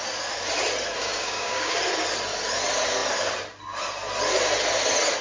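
1/16-scale RC monster truck running on its brushed RC390 motor, tyres skidding and scrubbing on a polished hard floor. It comes in two runs, with a brief let-off almost four seconds in.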